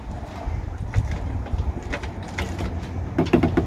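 Plastic cap and seal of a 5-litre white vinegar jug being worked open by hand, with a scatter of small plastic clicks and crackles, busiest near the end.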